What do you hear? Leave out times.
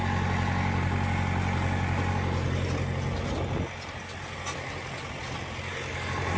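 John Deere 2510's four-cylinder diesel engine running steadily while the tractor pulls a hay rake.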